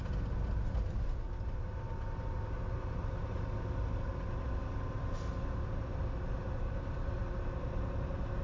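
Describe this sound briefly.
Semi truck driving along: a steady engine drone and road rumble, with a hum that creeps slightly up in pitch.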